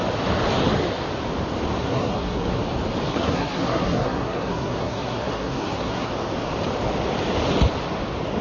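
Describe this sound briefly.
Rough Mediterranean surf breaking and washing up a sandy beach in a steady rush that swells and eases with the waves, with wind buffeting the microphone.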